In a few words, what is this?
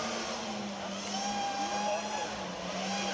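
car engine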